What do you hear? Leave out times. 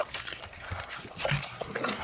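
Wooden paddle dipping and pulling through the water of a small boat, in irregular splashing, swishing strokes, with a few sharp knocks.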